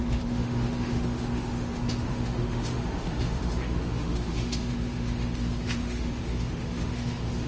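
Steady rain falling, with scattered sharp drips and taps from drops landing close by.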